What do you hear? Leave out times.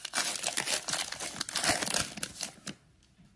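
Plastic trading-card pack wrappers crinkling and tearing in the hands.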